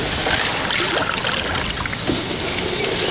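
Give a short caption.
Water sloshing and splashing around a small boat at a marsh bank, with light knocks, while a hand reaches into the water to check a muskrat trap.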